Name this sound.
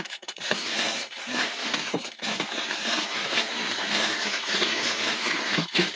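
plastic packaging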